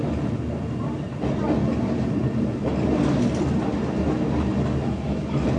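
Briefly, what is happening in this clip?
Meitetsu 3400 series electric train running, heard from on board: a steady hum from its nose-suspended traction motors and gearing, with the clack of wheels over rail joints.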